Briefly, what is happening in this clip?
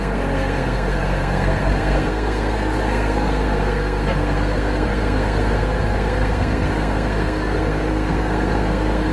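Steady, unbroken mechanical drone like a running motor or engine, with a strong low hum and several steady tones.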